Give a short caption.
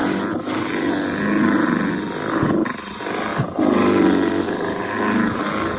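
Electric hand mixer running at high speed, its twin beaters whisking thick banana cake batter in a metal bowl. The motor hum is steady, its pitch shifting as the beaters work through the batter.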